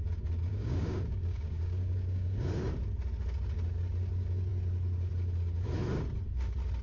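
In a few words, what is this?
car engine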